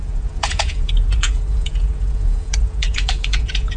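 Computer keyboard keys clicking as a short word is typed, in two quick runs of keystrokes with a pause of about a second between them.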